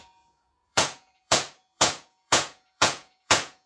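A hammer striking a small metal motorcycle part on a metal tool tray: one lighter blow, then six hard blows about half a second apart, each with a short metallic ring. The part has closed up slightly and is being tapped open so that it will slide on.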